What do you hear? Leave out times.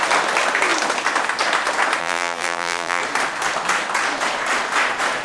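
A small group of people applauding with dense, fast clapping.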